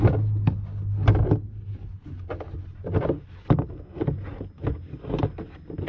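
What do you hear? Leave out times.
Hard plastic Injen intake housing knocking, clacking and scraping against parts of the engine bay as it is wiggled into place: a series of irregular sharp knocks.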